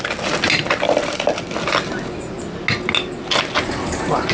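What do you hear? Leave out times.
Chunks of rock sugar being dropped by hand into a large glass jar on top of ume plums, making scattered, irregular clinks and knocks.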